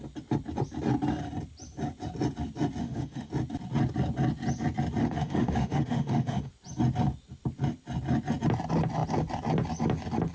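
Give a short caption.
A flat steel blade scraping thick rust off an old iron horseshoe in quick, rough strokes.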